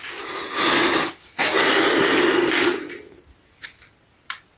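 A person breathing heavily close to the microphone: two long, noisy breaths, followed by two short clicks near the end.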